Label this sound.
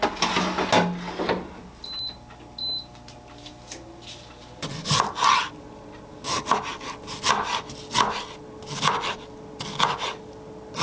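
knife chopping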